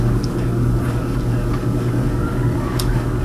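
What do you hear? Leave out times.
Eating with the bare hands: soft scattered clicks of fingers working rice and fish on a plate, and chewing, over a steady low hum.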